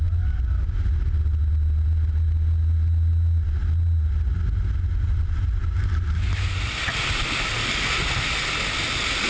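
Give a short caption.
A steady low rumble.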